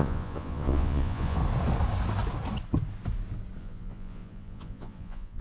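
Wind rumbling on the microphone with scattered knocks. After about three seconds it gives way to a quieter steady low hum with a few small clicks.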